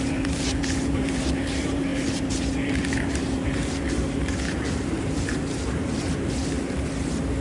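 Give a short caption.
Aerosol spray paint can hissing in many short, quick bursts as black paint is sprayed onto a transmission case, over a steady hum.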